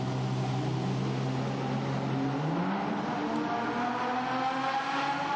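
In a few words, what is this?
car engine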